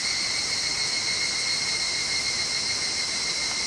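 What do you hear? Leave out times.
Cicadas buzzing steadily.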